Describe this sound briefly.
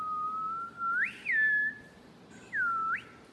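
Whistling in clear single tones.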